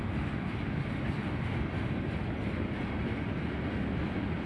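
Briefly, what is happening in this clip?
Freight train cars (covered hoppers and tank cars) rolling past, their steel wheels running steadily on the rails.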